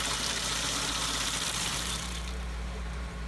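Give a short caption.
A compact tractor's engine runs steadily at PTO speed, driving a WG24 PTO stump grinder whose 24-inch toothed flywheel cuts into a stump and the soil around it. Several spells of rushing, chattering grinding rise over the engine.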